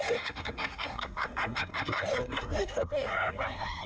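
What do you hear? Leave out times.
A green macaw and a white cockatoo squawking and chattering with rapid, wavering, laugh-like calls as they tussle on the ground.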